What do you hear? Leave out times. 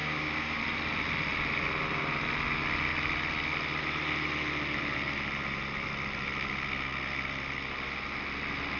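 Wind rushing over the microphone in flight.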